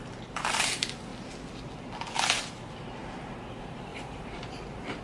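Crunchy bites into toasted garlic bread: two short crackling crunches in the first three seconds, then quieter chewing with faint small mouth clicks.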